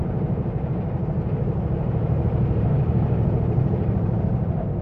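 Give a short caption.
Kenworth W900L semi truck's diesel engine running steadily at road speed, with tyre and road noise.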